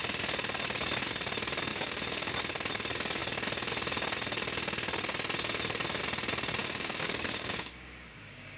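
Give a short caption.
A pneumatic rock drill hammers rapidly and continuously into a wooden log, driven by a 175 CFM Airman diesel air compressor.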